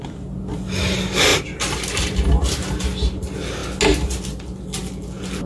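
Handling of flat-pack cart panels and small metal screws and fittings: light metallic clinks and rustling, with one sharp loud click about three and a half seconds in.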